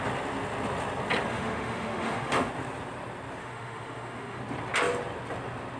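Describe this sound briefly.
Diesel engine of heavy earthmoving machinery running steadily, with three sharp knocks.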